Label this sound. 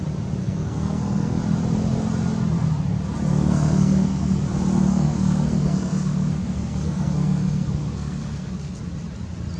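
vehicle engine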